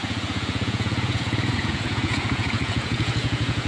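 Small underbone motorcycle engine running at low speed as it rides past over a rough road. Its exhaust pulses evenly and grows a little louder as it draws near.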